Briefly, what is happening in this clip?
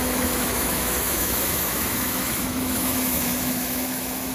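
Diesel engine of a backhoe loader running close by as the machine clears heaped hail with its front blade, a steady heavy rumble with a hum in it.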